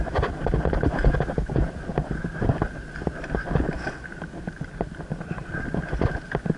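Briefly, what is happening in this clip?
Mountain bike ridden fast over rough forest singletrack: dense, irregular rattling and knocking as the bike bounces over roots and bumps, with a low rumble and a steady high whine underneath.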